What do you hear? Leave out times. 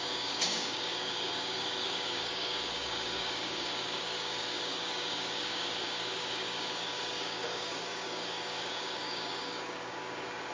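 A DC TIG welding arc from a Forney Easy Weld 180 ST at about 80 amps hisses steadily on steel plate over a low electrical hum.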